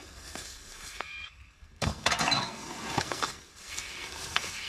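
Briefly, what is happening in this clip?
Plastic garbage bags crinkling and rustling while empty cans and glass bottles clink and clatter as they are rummaged through by hand, in irregular bursts.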